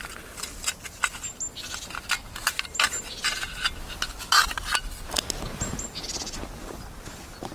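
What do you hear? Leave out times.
Hand work with a small hatchet on bark and sticks.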